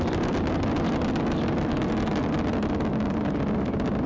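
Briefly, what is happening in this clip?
Space Shuttle Discovery's solid rocket boosters and main engines firing during ascent: a very loud, steady rocket rumble.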